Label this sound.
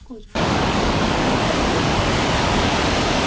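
waterfall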